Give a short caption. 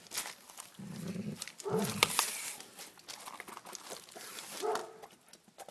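Doberman snuffling and nosing at a hedgehog rolled into a ball, its paws and muzzle crunching and clicking on gravel.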